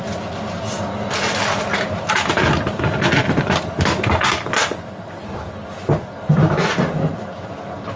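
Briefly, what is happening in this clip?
Kitchen clatter.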